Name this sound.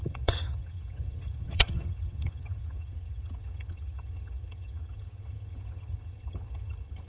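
wind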